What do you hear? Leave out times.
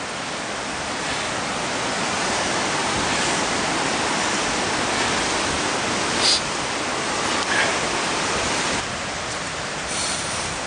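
Steady rush of water from a stream flowing over rocks, with a few brief clicks.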